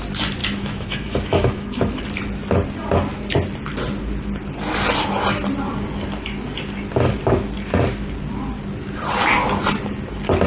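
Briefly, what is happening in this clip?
Close-up eating by hand: fingers mixing rice with mutton paya gravy on a plate make wet squishing, mixed with chewing and lip smacks, heard as many short sharp clicks.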